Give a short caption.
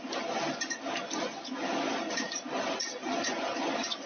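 Wet potato slices being tossed by hand with salt in a small stainless steel pan, with irregular clicks and clinks as the slices and fingers knock against the metal.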